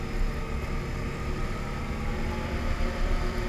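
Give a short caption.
ATV engine running steadily under way, its pitch rising and falling a little with the throttle, over a low rumble of ride noise.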